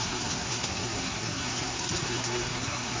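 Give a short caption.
Shrimp fritters frying in shallow oil in a pan: steady sizzling peppered with small crackles and pops, over a steady low hum.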